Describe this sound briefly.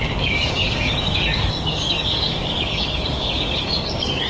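Outdoor birdsong.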